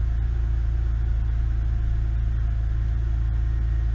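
BMW N52 inline-six engine idling steadily in Park, heard from inside the cabin. It is running on freshly fitted spark plugs and ignition coils.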